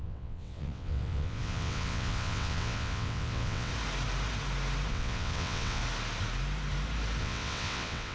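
Dump truck's diesel engine running at raised revs to drive the tipping hydraulics, its pitch rising and falling, over a dense rushing sound of a load of soil sliding out of the raised body. The engine drops back near the end, and there is one sharp knock.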